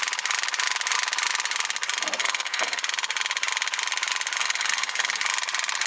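Noise-making toy gun rattling non-stop, a fast steady clatter of many rapid clicks each second. About two seconds in, a wolfdog puppy gives a brief whine.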